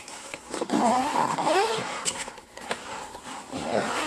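Zipper on a fabric soft rifle case being run shut along the top, a rasping pull with uneven speed, amid handling of the case.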